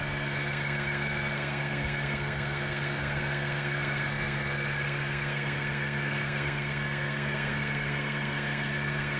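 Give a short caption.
Outboard motor of a small open boat running at a steady speed under way: a constant, even engine drone with no change in pitch.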